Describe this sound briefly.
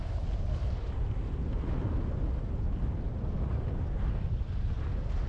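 Wind buffeting a GoPro HERO10's microphone on a downhill ski run: a loud, steady rumble, with the hiss of skis sliding on snow.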